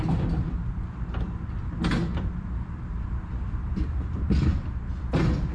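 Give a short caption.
A heavy 1948 Gilbarco gas pump being dragged and shifted about on a utility trailer: a handful of scrapes and knocks.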